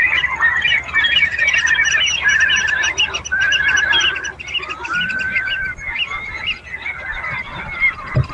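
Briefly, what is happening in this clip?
A flock of waterfowl calling.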